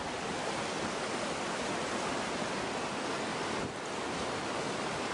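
Flash-flood torrent of muddy water rushing fast through a desert wadi at close range: a loud, steady rush of churning, breaking water.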